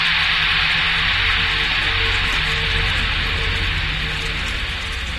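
A steady hiss of ambient background sound with a faint low drone underneath, slowly fading out.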